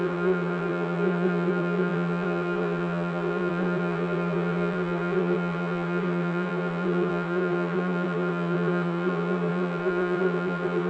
This is the biggest dump of Belgium. A big pump is extracting gas from the garbages. The recorder is placed into the pump snail form.